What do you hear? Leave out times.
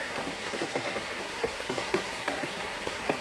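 Onboard running sound of a JR 115 series 1000-subseries electric train at speed: a steady hum from its MT54 traction motors under a dense, continuous rattle of wheels, bogies and car body.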